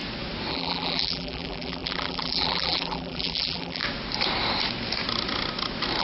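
Small irregular clicks and ticks, with a little soft rustling, from fingers handling the plastic nozzle of an aerosol can of Break Free CLP gun lubricant.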